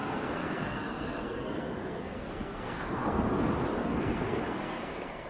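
Small ocean waves washing up the sand and swirling foam around bare feet, one surge building about three seconds in and then draining away.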